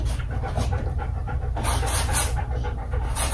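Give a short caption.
A dog panting steadily in quick, soft breaths.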